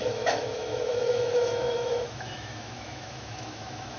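Telephone ringback tone, the line ringing at the other end of a call: one steady tone about two seconds long, then a pause. A single click comes about half a second in.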